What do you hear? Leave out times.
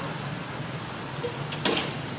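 A steady low drone under a constant outdoor hiss.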